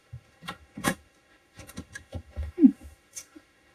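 Scattered light clicks and taps of craft tools and supplies being moved about on a work table.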